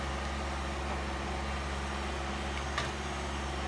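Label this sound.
backhoe loader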